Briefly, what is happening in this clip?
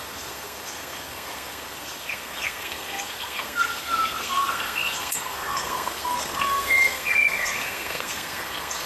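Wild birds calling and singing, with bursts of chirps and short whistled phrases and a steady, evenly repeated high chirp underneath.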